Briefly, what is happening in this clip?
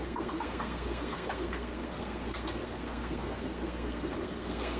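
Steady trickling and splashing of water over a constant low hum, with a few faint knocks.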